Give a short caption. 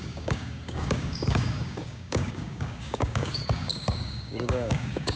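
Basketball dribbled hard and fast on a plastic tile court floor, a quick, steady run of bounces, with people's voices in the background.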